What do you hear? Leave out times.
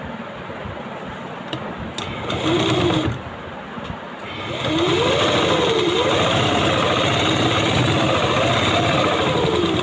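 Sewing machine stitching a dart in satin fabric.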